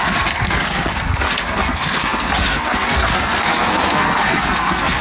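A pushchair's wheels clattering over brick paving as it is pushed along at walking pace: a continuous rolling rattle with many small knocks.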